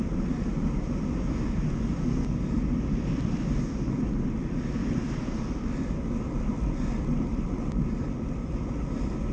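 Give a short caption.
Wind buffeting the microphone of a handlebar-mounted camera on a moving road bike, a continuous low rumble mixed with tyre noise on the asphalt.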